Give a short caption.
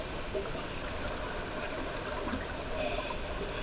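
Underwater sound from a camera in a waterproof housing: a steady low rumble and hiss.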